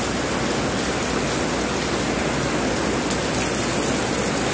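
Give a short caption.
Boneless milkfish sizzling on the hot plate of an electric Korean grill: a steady hiss, with a couple of short ticks as a spatula works the fish.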